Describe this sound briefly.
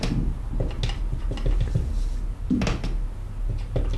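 Wood-mounted rubber stamp tapped on small plastic ink pads and pressed onto paper planner pages.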